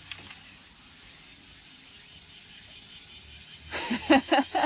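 Steady high drone of summer insects from the wooded shore. About four seconds in, a person's voice cuts in with a quick burst of four loud syllables.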